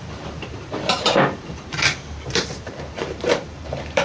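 Metal tweezers poking and scraping in a plastic cup of wax-moth culture, then the cup and its plastic lid handled: a scattered series of short clicks and scrapes, about six in all.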